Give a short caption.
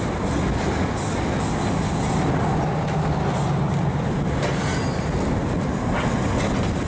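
Double-stack intermodal container train rolling past at close range: a steady rumble and rattle of steel wheels on rail and well cars.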